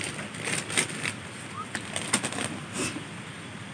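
A few faint, scattered clicks and rustles from hands and a plastic snack bag being handled, with a bird's short rising chirp about two seconds in.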